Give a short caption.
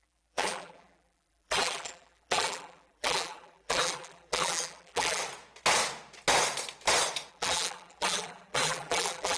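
Glass being smashed by repeated hammer blows on a workbench.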